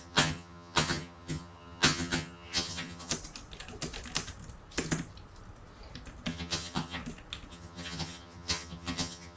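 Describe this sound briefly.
Typing on a low-profile computer keyboard: a long run of irregular keystroke clicks, with a few louder clacks among them.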